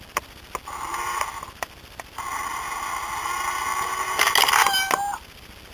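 Itazura cat coin bank's small electric motor whirring in two spells as the toy cat pops out of the box and its paw sweeps the coin in, with clicks of the mechanism. It ends with a loud clack as the lid snaps shut, followed by a brief squeaky tone.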